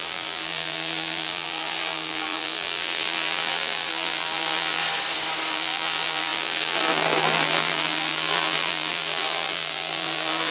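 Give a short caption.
A high-pressure washer jet blasting barnacle fouling off a boat's hull bottom and sterndrive. The washer's motor hums steadily under a loud hiss of spray that rises and falls as the jet moves over the hull.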